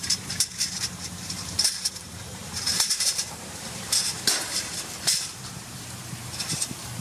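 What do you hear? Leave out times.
An aluminium ladder clanking and scraping against a steel gate and wet concrete as it is pushed and wiggled through the gate's bars. It makes a series of irregular sharp metallic knocks and clatters.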